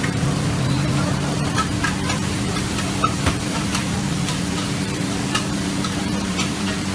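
Noodles sizzling in a large wok over a gas burner as sauce is poured in, with a few sharp clinks of metal utensils against the wok over a steady low hum.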